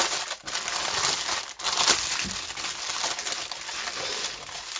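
Clear plastic bag crinkling as it is handled, its small packets of diamond-painting drills shifting inside, in an irregular rustle with short pauses.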